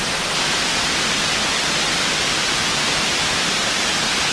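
Steady, even hiss of background noise with no distinct events.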